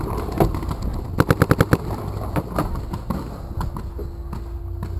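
Paintball marker firing a rapid string of about seven shots, roughly ten a second, about one and a half seconds in, followed by a few scattered single shots.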